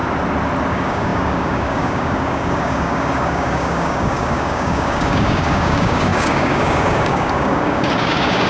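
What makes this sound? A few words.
traffic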